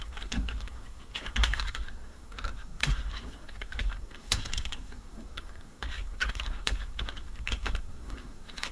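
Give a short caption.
Typing on a computer keyboard: quick runs of key clicks in bursts with short pauses between them.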